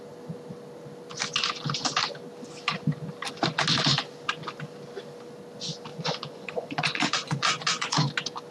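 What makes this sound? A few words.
computer keyboard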